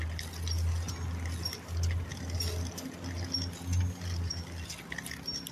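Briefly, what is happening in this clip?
Riding noise from a moving bicycle.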